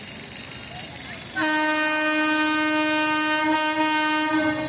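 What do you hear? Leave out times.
Locomotive horn of an approaching train.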